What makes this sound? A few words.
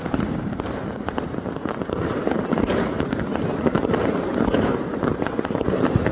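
firecrackers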